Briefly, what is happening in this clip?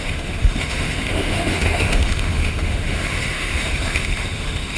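Underwater noise on a scuba dive.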